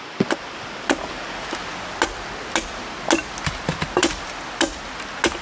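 A hatchet chopping at a wooden stake held against a log, with sharp chops about every half second from about half a second in. A couple of dull footfalls on a stone path come just before the chopping.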